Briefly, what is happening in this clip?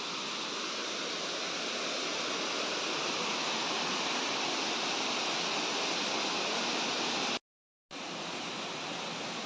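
Loud, steady rush of a waterfall: water cascading over rocks at the first fall of Elephant Falls.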